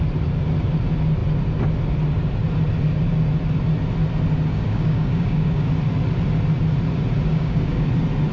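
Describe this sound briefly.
L-13 Blaník glider on aerotow takeoff: a steady engine drone from the tow plane ahead over a loud rush of air and the rumble of the glider's wheel on grass.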